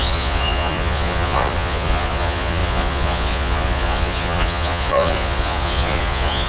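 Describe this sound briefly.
Songbirds calling over a steady rush of running water.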